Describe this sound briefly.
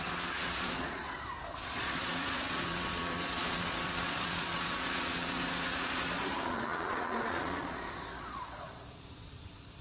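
Pressure washer spraying in three long bursts: the hiss of the high-pressure jet over a steady hum from the pump, stopping between bursts.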